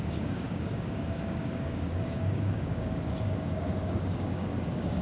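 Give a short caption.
Steady hum of distant road traffic.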